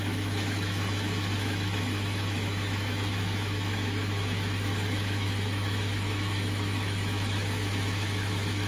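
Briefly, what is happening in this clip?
Metal lathe running at a steady speed with its chuck spinning.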